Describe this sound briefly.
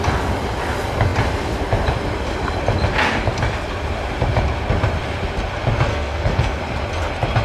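Harz narrow-gauge steam train's carriages passing close by, wheels clicking and knocking over the rail joints over a low rumble.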